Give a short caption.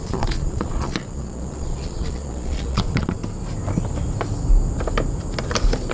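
Kitchen scissors snipping through salted sultan fish fillets in scattered clicks and short crunches.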